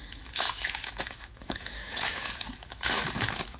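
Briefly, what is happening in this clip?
A baseball card pack's wrapper crinkling and tearing as it is opened by hand, in short rustling spurts.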